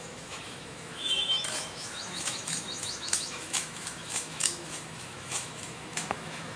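Crushed mothball powder being sifted through a plastic-rimmed sieve onto brown paper: faint, irregular soft ticks and scratches as the sieve is shaken, starting about a second in.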